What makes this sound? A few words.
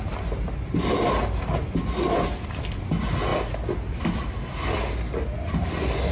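shovel scraper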